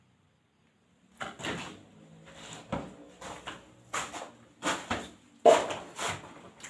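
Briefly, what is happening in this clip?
A few knocks of the camera being handled and set down.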